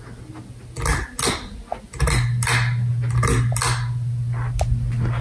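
Hunter Builder Plus ceiling fan's pull-chain switch being pulled, clicking in three pairs. A steady low hum from the fan motor strengthens about two seconds in.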